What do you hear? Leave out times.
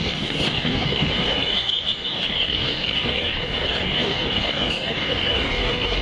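NJ Transit push-pull commuter train arriving at a station.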